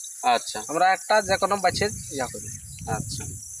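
Steady high-pitched insect chirring, with quieter voices talking for the first half and a low rumble in the second half.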